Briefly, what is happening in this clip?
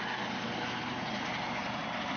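Airbus AS365 Dauphin twin-turbine helicopter climbing away after takeoff.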